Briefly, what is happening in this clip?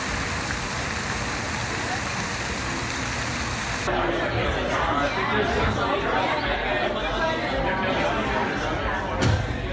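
Fountain jets splashing steadily into a stone basin, with people's voices in the background.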